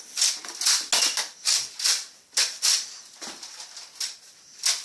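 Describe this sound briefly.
A string of irregularly spaced sharp clicks and snaps, about a dozen, from Nerf foam-dart blasters being primed and fired.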